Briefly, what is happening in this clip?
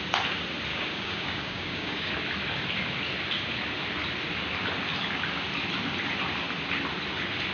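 Water running and dripping over wet rock.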